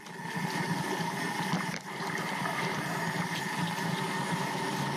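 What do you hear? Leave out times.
Mountain bike descending a dry, loose dirt trail, heard from a camera mounted on the bike: tyres rolling and scraping over dirt with a steady rattle, broken by sharp knocks over bumps and roots.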